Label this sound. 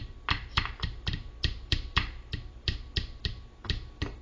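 hammer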